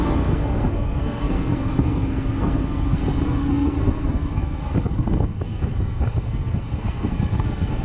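Vehicle travelling on the road: a steady engine hum under heavy wind noise on the microphone, with the engine tone fading about halfway through.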